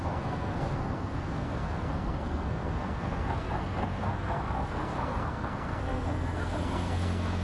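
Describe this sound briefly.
Steady road traffic noise.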